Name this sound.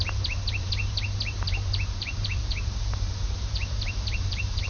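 chirping animal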